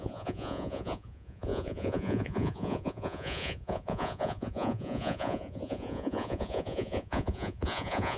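Glue bottle nozzle rubbing and scraping along a board as white craft glue is squeezed out in a line: soft, irregular scratchy sounds with small clicks, and a brief hiss about three seconds in.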